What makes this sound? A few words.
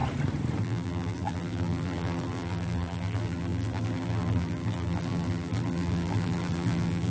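rain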